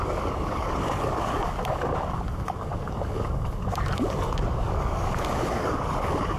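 Steady wind rumble on the microphone over waves washing on jetty rocks, with scattered light clicks as a spinning reel is cranked to bring in a small snook.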